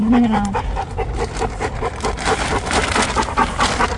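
Cane Corso panting close by: quick, even breaths, several a second. A voice is heard faintly for a moment near the start.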